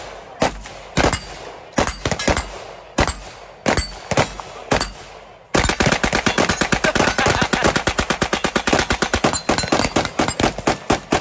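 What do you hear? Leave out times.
Gunfire.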